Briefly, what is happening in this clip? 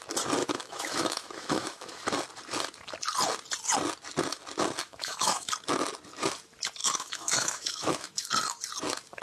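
Biting and chewing packed shaved ice topped with passion fruit pulp: a rapid run of crisp, wet crunches close to the microphone.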